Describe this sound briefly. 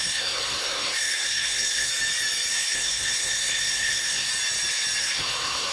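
Handheld angle grinder cutting a steel pipe: a steady, high-pitched metallic whine with a shower of grinding hiss.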